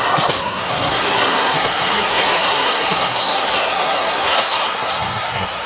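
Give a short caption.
A JR Hokkaido 721 series and 733 series electric multiple-unit train passing close by, its wheels clicking over the rail joints.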